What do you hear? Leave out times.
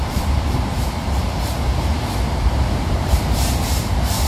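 SNCB classic electric multiple unit running on the line: a steady low rumble with groups of sharp clicks from the wheels and track.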